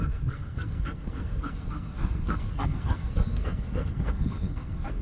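Black German Shepherd panting steadily, about three or four quick breaths a second.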